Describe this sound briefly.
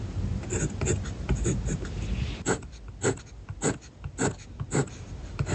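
Kaweco Special mechanical pencil lead scratching on paper, first writing letters in quick, closely packed strokes.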